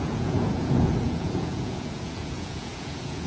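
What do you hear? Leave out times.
Heavy tropical rain pouring steadily in a thunderstorm.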